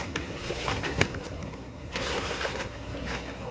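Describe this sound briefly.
River water splashing and churning as a hooked fish is brought to the surface and scooped with a hand net, with a couple of short knocks.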